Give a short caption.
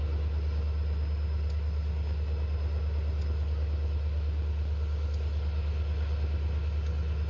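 Diesel locomotive engine running steadily at low throttle as the locomotive creeps forward, a deep even drone, with a few faint light clicks.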